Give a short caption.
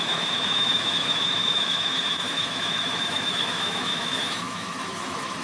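Crankshaft-making factory machinery running with a steady high-pitched squealing whine over a noisy background.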